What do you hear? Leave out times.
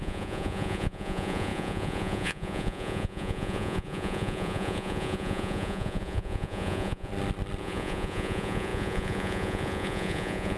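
Helicopter in flight: the steady drone of its engine and rotor, with wind buffeting the microphone.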